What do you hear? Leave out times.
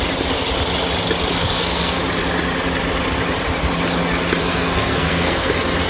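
An engine running steadily nearby.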